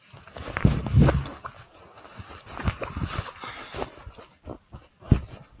Backpack Shuffling
A short backpack shuffle. To be used as a person picking up a backpack, or shoulder bag. Made using a small satchel moving it randomly. (Lol, apologies for the low grunt i made there. Way to ruin a sound...)
Bag, Pack, Satchel, On, Moving